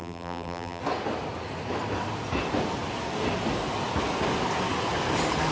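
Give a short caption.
Hiroshima Electric Railway 700-series tram (car 705) approaching and passing close by on street track, running louder as it comes.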